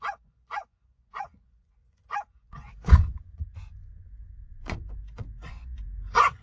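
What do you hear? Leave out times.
Small long-haired dog barking inside a van cabin.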